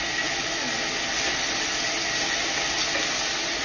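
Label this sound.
frying food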